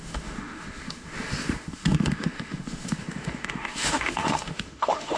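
Irregular splashing and wet knocks of a freshly caught brook trout being handled in shallow water, with the loudest knock about two seconds in.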